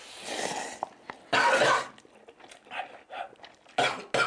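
A person coughing hard while eating very spicy fire noodles, with two loud coughs about one and a half seconds in and again near the end, and noodle slurping between them.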